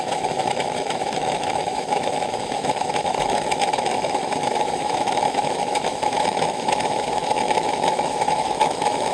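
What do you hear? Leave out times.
Early-1970s Letizia Espresso aluminium moka pot on a gas burner brewing: a steady gurgling, hissing rush as the coffee is forced up. It grows louder and slowly rises in pitch, with worn gaskets and no cap on the porcelain top letting it leak and spit.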